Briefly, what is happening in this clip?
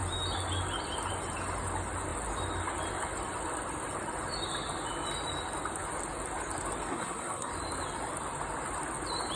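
Steady high-pitched trill of insects.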